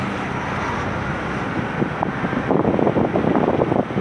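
Car driving slowly, heard from inside the cabin: a steady hum of engine and road noise, with a run of irregular clattering over the last couple of seconds.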